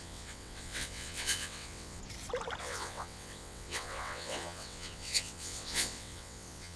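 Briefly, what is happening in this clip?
Ultralight spinning reel being handled and wound. Scattered light clicks and scratches come first.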